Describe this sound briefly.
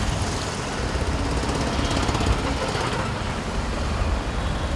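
Busy city road traffic: trucks, cars, motorcycles and auto-rickshaws passing with a steady rumble of engines and tyres that swells as each vehicle goes by, with short horn toots now and then.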